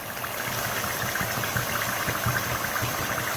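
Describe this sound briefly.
Chakli spirals of rice and urad dal dough sizzling as they deep-fry in hot oil, a steady bubbling crackle.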